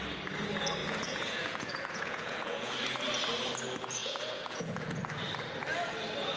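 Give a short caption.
Several basketballs being dribbled on a hardwood gym floor, a steady irregular patter of bounces over background voices.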